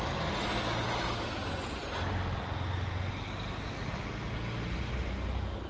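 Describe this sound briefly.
Diesel engine of a semi tractor with tall straight exhaust stacks, pulling away and driving off down the road.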